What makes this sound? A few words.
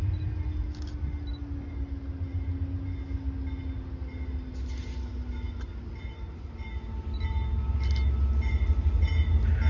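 freight train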